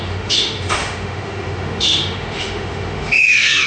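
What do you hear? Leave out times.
Alexandrine parakeets calling: a few short squawks.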